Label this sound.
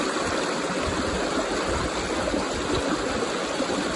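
stream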